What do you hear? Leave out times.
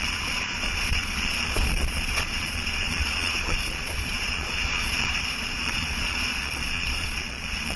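Wind noise on a helmet-mounted action camera while windsurfing.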